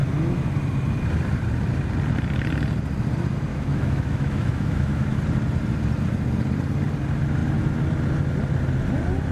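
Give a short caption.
A pack of motorcycles riding slowly together, heard from the saddle of a Honda Rebel 1100 with its parallel-twin engine: a steady low engine rumble.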